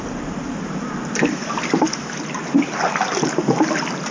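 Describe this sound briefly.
Double-bladed kayak paddle strokes: blades dipping and splashing.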